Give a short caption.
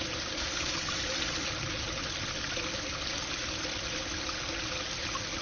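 Small stream of water falling over a low stone step into a shallow pool, a steady splashing trickle.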